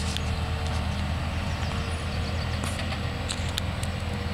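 Diesel locomotive engine running steadily with a low, even rumble, with a few short clicks over it.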